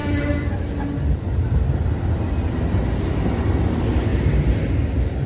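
Amtrak Coast Starlight's bilevel Superliner cars rolling slowly past a station platform: a steady low rumble of wheels on rail. The tail of the train's horn blast cuts off just after the start.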